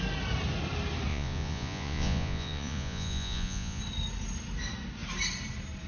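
Compressed-natural-gas automated side-loader garbage truck running at low speed as it pulls up to a curbside cart. A brief air-brake hiss comes about five and a half seconds in as it stops.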